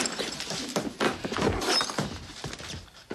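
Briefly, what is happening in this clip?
A sudden burst of clattering knocks and bangs that goes on irregularly, as of hard objects being knocked about and handled.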